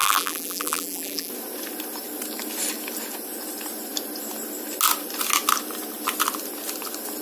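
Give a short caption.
Sugar-coated chewing gum balls being crunched between the teeth.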